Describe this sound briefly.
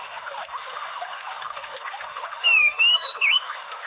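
Orange-headed thrush singing in six short bursts of quick, high sliding twitters (the 'ngeriwik' style).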